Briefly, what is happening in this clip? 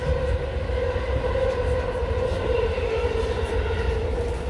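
Inside an E233-series electric train on the JR Chuo Line Rapid, running at speed: a steady rumble of wheels on rail with a motor whine held on one pitch.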